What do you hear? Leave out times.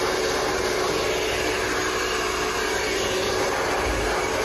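Handheld hair dryer running.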